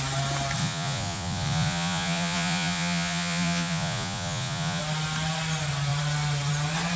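A small engine running steadily, its pitch drifting slowly up and down with two brief dips.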